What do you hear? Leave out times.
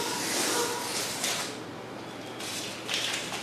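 Utility knife blade scoring a thin 0.45 mm aluminium sheet along a straightedge.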